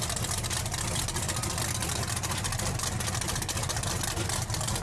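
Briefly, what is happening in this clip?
Race engine of a pickup drag truck running at a steady idle, low-pitched and unchanging.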